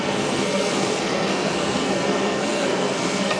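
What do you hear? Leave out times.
Steady low hum and hiss of room machinery.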